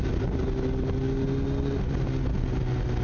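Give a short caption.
Kawasaki ZX-10R inline-four sport bike engine running at speed, heard through a helmet-mounted camera with heavy wind rush.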